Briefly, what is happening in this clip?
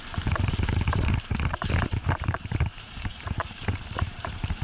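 Bicycle riding over a snowy, bumpy forest trail: a constant run of knocks and rattles from the bike jolting over the ruts, with low wind rumble on the microphone that swells and fades.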